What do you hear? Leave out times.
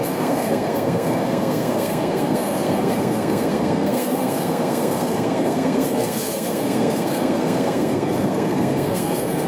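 Deccan Express passenger train running through a tunnel: a loud, steady noise of wheels on rails, made louder by the enclosed space.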